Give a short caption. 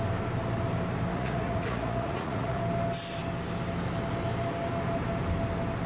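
Hanshin Railway red-bodied electric train heard from the driver's cab while running.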